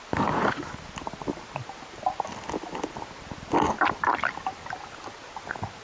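Underwater clicks, knocks and scrapes of a spear shaft against rock as a speared fish is worked out of a crevice, with a short burst about half a second in and the loudest cluster of knocks about three and a half seconds in, over a faint crackle.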